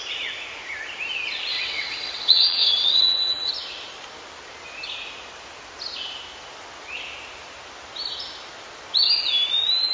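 Birds calling over a faint steady hiss. Two louder calls, about two and a half seconds in and again near the end, each rise quickly into a held whistle lasting about a second. Fainter short chirps come between them.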